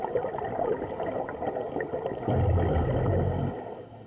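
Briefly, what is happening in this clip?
Scuba regulator exhaust bubbles heard underwater through the camera housing.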